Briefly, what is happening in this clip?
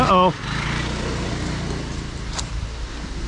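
Go-kart's small engine running close by.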